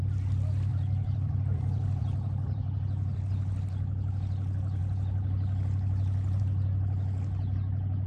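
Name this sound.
rumble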